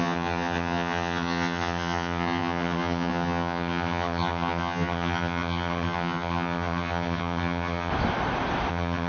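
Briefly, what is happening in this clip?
Steady rumble of a departing electric commuter train (SEPTA Silverliner V) fading out of view, mixed with wind on the microphone.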